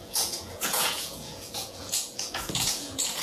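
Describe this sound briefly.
Irregular clicking and rattling of a screwdriver and small fan parts being handled, in quick uneven bursts over a faint steady hum.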